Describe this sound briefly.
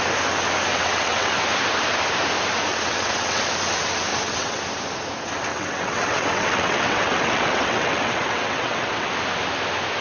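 Ocean surf breaking and washing up a beach.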